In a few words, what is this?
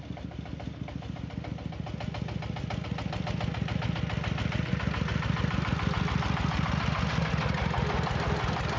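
diesel engine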